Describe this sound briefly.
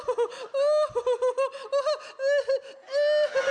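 A woman's high-pitched wordless vocalising.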